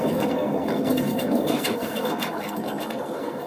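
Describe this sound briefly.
Car cabin noise while driving in city traffic: a steady engine and road rumble that rises and falls.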